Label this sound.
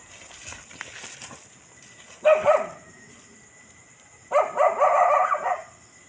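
dog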